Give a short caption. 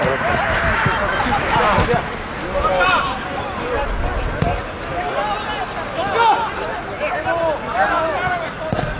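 Players shouting and calling to each other across an outdoor football pitch, with a few thuds of the ball being kicked.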